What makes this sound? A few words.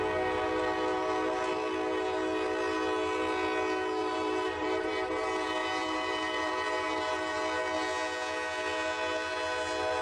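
locomotive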